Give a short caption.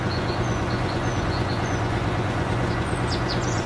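BelAZ 75710 mining dump truck's diesel engines running with a steady low drone as the loaded truck drives. Small bird chirps sound faintly above it.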